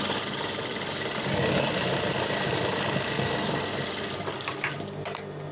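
Industrial sewing machine running as it stitches a line along the edge of the fabric; the steady motor hum grows louder about one and a half seconds in and eases off near the end, where a few sharp clicks follow.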